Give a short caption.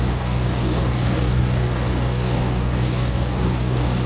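Cabin noise inside a single-engine Cessna in flight: the piston engine and propeller drone steadily at constant power, with an even rush of wind, on the approach to landing.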